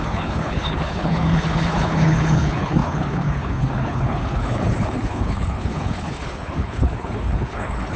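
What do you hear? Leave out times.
Street traffic: a diesel box truck and city buses driving past with engines running.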